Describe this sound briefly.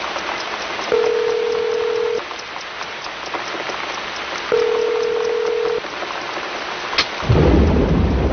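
Push-button telephone being dialled.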